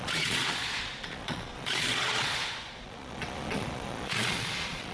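Cordless impact driver hammering in three short bursts, snugging bolts down.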